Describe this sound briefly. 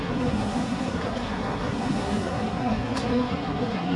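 Several kart engines running together in a steady drone, their pitches holding and shifting a little as they rise and fall.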